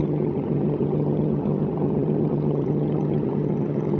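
1999 BMW R1100RT's boxer twin engine running steadily at highway cruising speed, an even drone that holds one pitch.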